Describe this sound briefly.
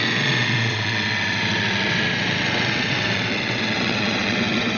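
Cammed LS1 V8 of a fourth-generation Camaro SS on a chassis dyno.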